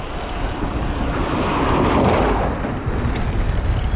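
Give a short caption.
Wind on the microphone and low rumble while cycling along a road. Three passing vehicles rise and fade in turn.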